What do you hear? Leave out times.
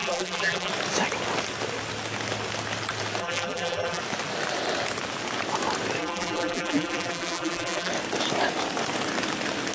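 Light rain falling on leaves and branches.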